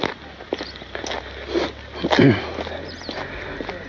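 Footsteps of a person walking while filming, light knocks about every half second, with a brief bit of voice about two and a half seconds in.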